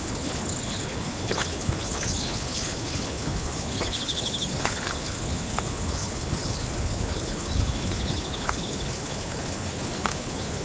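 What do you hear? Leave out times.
Insects chirping and trilling continuously in a high register over a steady low outdoor noise, with scattered light clicks.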